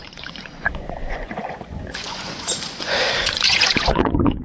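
Water sloshing and splashing against a waterproof camera held at the surface by a swimmer. Near the end the camera dips underwater and the sound turns muffled and dull.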